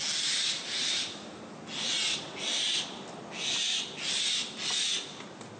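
A parent bird giving a rapid series of about seven harsh, rasping calls, each under a second long: scolding alarm calls made while mobbing a dog near its young.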